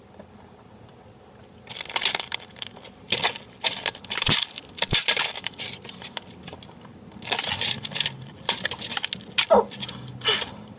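Irregular crinkling and rustling with several sharp clicks, starting about one and a half seconds in after a short near-silence.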